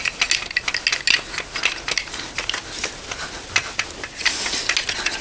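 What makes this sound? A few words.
game pieces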